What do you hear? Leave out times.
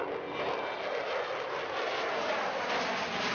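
Loud, continuous turbofan jet noise of F-16 fighters climbing out after take-off.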